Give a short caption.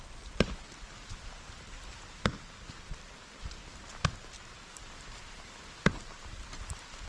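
Steady rain hiss.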